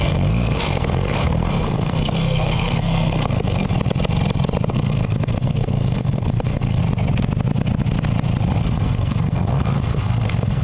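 Classic trials motorcycle engine running and revving up and down as the rider picks the bike up a steep dirt section.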